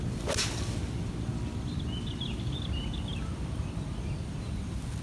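A single sharp crack, about half a second in, as a Callaway Apex Pro iron strikes a golf ball on a full swing. Birds chirp faintly a couple of seconds later over a low outdoor background.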